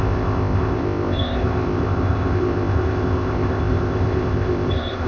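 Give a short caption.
Traction elevator car, originally Westinghouse and since modernized, starting off and travelling upward, heard from inside the cab.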